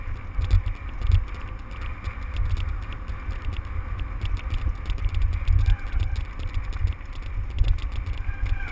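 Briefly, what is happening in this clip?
Mountain bike descending a loose gravel road: tyres crunching and the bike rattling over stones, with heavy wind rumble on the microphone.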